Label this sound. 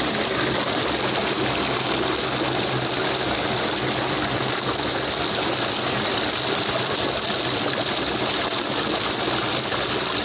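rushing water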